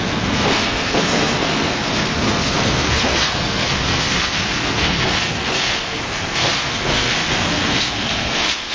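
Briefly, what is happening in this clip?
Freight wagons of a long train rolling across a steel truss railway bridge: a steady loud rumble with dense clattering of wheels on the rails.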